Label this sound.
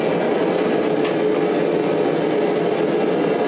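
hammer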